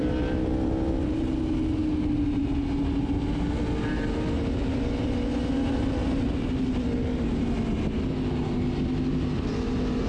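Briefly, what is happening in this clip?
Aprilia Tuono V4 1100 Factory's V4 engine running under way, its pitch rising and falling smoothly with the throttle over a steady rushing noise.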